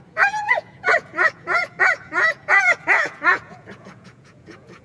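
A dog giving a quick run of about nine high, yelping barks, roughly three a second, stopping about three and a half seconds in.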